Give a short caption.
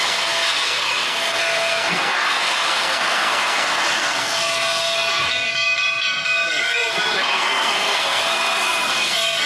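Steam hissing loudly and continuously from standing Rio Grande steam locomotives, with steady whistling tones running through the hiss that drop out and return, and surges of louder hiss now and then.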